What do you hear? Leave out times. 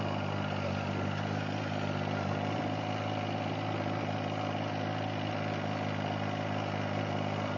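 Diesel engine of a blue New Holland tractor running steadily as it drives along a field track, heard from the driver's seat.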